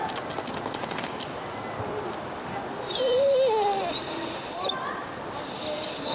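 A dog making a few soft, wavering whines between its howls, with high bird chirps behind it and a quick run of light clicks about a second in.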